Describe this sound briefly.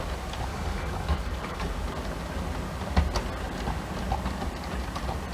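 Model passenger train rolling past, its wheels clicking now and then on the track over a steady low rumble.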